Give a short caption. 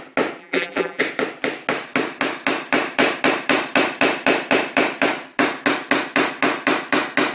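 A PDR tap-down punch struck rapidly with a small hammer against a car door's sheet-metal skin, knocking down high spots. Each blow sets the panel ringing at a steady pitch, in long fast runs of taps broken by brief pauses.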